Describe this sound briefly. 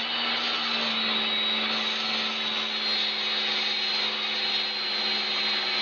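Yojimbo 1400 W electric pressure washer running under load while its wand sprays water: a steady motor-and-pump hum with a high whine over the hiss of the jet.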